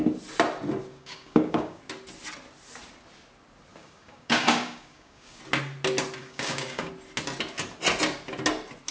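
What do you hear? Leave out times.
PC case side panel being handled and fitted onto the case: irregular knocks, clatter and scraping of the panel against the case, a few strikes briefly ringing.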